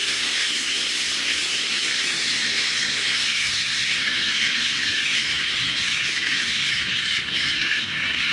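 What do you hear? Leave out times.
Steady wind rush buffeting a camera microphone on a moving motorcycle, a loud even hiss, with the bike's engine and road noise faint underneath.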